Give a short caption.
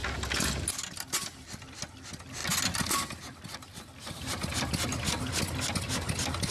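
Antique gas engines running, with a dense string of sharp beats that rises and falls in loudness.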